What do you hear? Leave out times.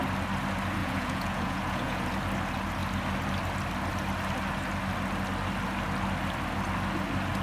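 Shallow floodwater flowing steadily across a flooded path in an even, unbroken wash, with a steady low hum underneath.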